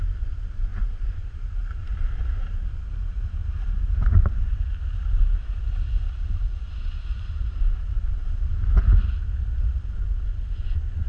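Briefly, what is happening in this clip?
Wind buffeting a pole-mounted action camera's microphone as a snowboard slides down a groomed piste, with the board scraping the snow.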